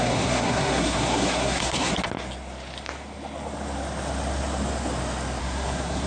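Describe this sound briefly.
Land Rover Defender engine running as the vehicle fords a river, its note rising and falling under the rush and splash of water around the wheels.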